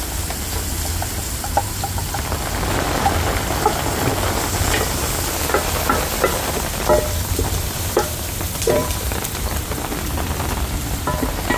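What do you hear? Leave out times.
Onions, garlic and hot pepper sizzling steadily in gingerly oil in a large pot over a wood fire.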